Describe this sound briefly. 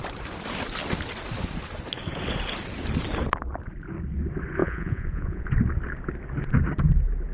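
Water splashing and sloshing around a surfboard as it is paddled through ocean swell, close to a board-mounted action camera, with wind buffeting the microphone.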